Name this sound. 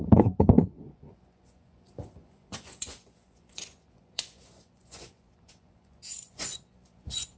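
whistling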